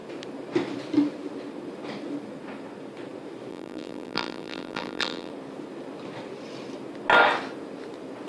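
Light clicks and knocks of a plastic acetone bottle and a glass measuring cup being handled on a granite countertop, with one sharp knock near the end as something is set down on the stone.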